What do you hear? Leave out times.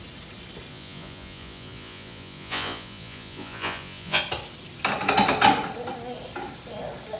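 Gnocchi sizzling in a hot stainless sauté pan over high heat while being stirred and pushed around with a wooden spoon: a low steady sizzle broken by irregular bursts of louder sizzling and scraping.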